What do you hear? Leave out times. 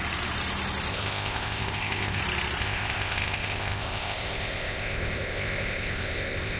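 Massey Ferguson tractor's diesel engine running steadily under load, driving a haramba cutter-thresher. The thresher's drum and fans add a continuous rushing noise over the engine's low, even running.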